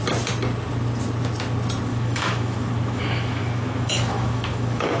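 A few light, scattered clicks and clinks of metal tongs against the waffle iron's plates as croissants are lifted out, over a steady low hum.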